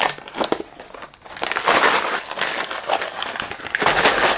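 Crinkling and rustling of a freeze-dried meal pouch being handled as its base corners are pulled open, with louder rustles about two seconds in and again near the end.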